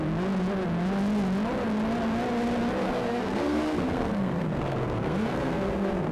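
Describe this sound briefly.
Speedway race car engine running hard, its note rising and falling over and over as the throttle is eased and reapplied around the track.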